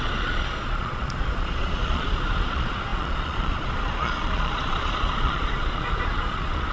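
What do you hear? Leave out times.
Busy city street traffic: vehicles such as a double-decker tour bus and cars running past with a steady low rumble, under a constant din of the street.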